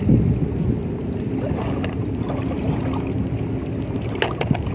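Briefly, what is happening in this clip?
Shallow seawater sloshing and lapping around a person wading, with wind on the microphone.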